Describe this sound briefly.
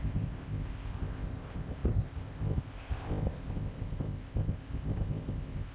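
Wind and road rumble buffeting the microphone of a moving bicycle amid traffic.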